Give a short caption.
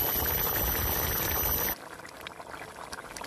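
Fish curry with ridge gourd and potato bubbling at a boil in the pan.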